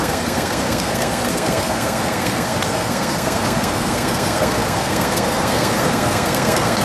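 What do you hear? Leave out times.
Steady rain falling, an even hiss with scattered drop ticks, slowly growing louder.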